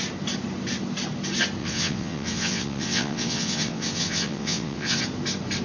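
Felt-tip marker writing on a whiteboard: many short, quick, irregular strokes, faint.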